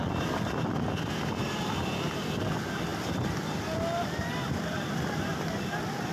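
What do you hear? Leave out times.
Steady rumble of cart wheels and traffic on a road, with wind on the microphone, heard from a moving cart.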